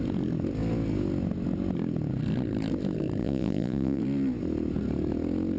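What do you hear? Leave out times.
Dirt bike engine running hard across sand dunes, its pitch repeatedly rising and falling as the throttle is worked.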